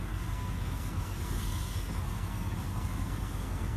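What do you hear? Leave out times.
Steady low rumble of highway traffic and running fire engines, with a few short hissing surges.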